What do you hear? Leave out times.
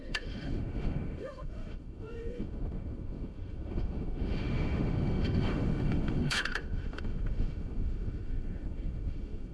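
Wind buffeting the camera's microphone in flight under a tandem paraglider, a loud rumble that surges and eases.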